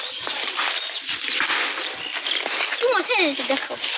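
A distant animal call about three seconds in: a short cry falling in pitch, over faint outdoor rustling.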